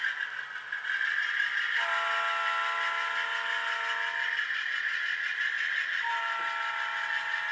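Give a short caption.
HO scale GE U25C model's TCS WOWsound decoder playing diesel locomotive engine sound through its small speaker. Over it, a multi-chime air horn sounds four blasts, long, long, short, long: the grade-crossing signal.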